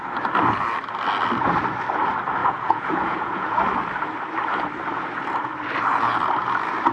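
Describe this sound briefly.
Water rushing and splashing along the hull of an RS Aero racing dinghy sailing fast, as a steady hiss that swells and eases, with a few short knocks.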